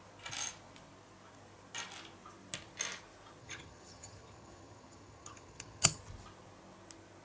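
Small plastic Lego bricks being handled and pressed together: a scatter of faint clicks and light rattles, the sharpest click about five and a half seconds in.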